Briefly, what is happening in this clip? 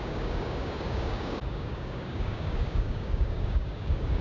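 Surf from typhoon swell breaking and washing on a sandy beach, a steady rush of waves.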